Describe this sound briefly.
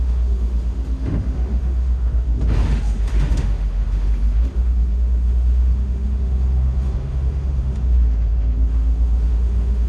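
Autosan Sancity M12LF city bus's diesel engine and drivetrain heard from the driver's cab while under way: a heavy low rumble whose pitch rises and falls several times as the bus accelerates and eases off.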